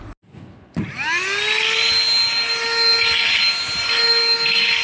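HAN RIVER HRXCQ03WT cordless stick vacuum switched on about half a second in: its motor spins up with a rising whine, then settles into a steady high-pitched run. Swells of suction hiss come and go as the head is pushed over a carpet mat.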